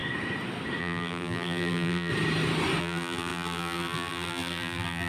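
A vehicle passing by: a rushing noise with a low hum under it that swells to its loudest about two and a half to three and a half seconds in and then fades.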